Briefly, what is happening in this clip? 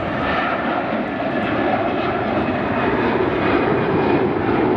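Airbus A380's four jet engines running at taxi power: a steady rushing engine noise with a faint whine.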